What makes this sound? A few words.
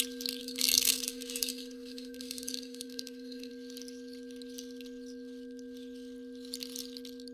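sound bath instruments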